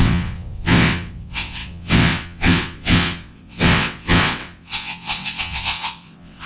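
Toy cap-gun revolver firing caps: about eight sharp bangs, roughly two a second, followed by a quick run of lighter clicks.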